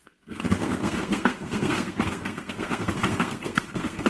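Crispy fried chicken wings shaken hard inside a closed plastic Tupperware container to coat them in dry jerk seasoning, knocking against the walls and lid in a fast, continuous rattle. It starts about half a second in, after a brief pause.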